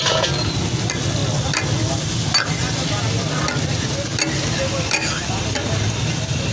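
Tomatoes frying in hot oil on a large flat metal takatak griddle (tawa), sizzling steadily as a metal spatula pushes them through the oil. The sizzle flares loudly at the start. Sharp clicks of the spatula on the griddle come about once or twice a second.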